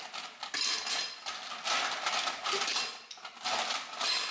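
Ice cubes clinking and clattering again and again as they are scooped by hand from a ceramic bowl and dropped into a glass blender jar.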